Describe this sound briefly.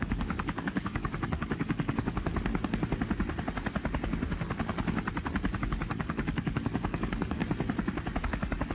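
Robinson R44 Clipper II helicopter running, heard from inside the cabin: the steady, fast beat of its two-bladed main rotor over the drone of its six-cylinder piston engine, unchanged through the approach and touchdown.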